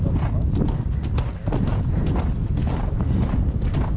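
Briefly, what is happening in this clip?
Hoofbeats of a horse moving at speed over turf, an uneven run of sharp thuds, over a steady rumble of wind on the helmet-mounted microphone.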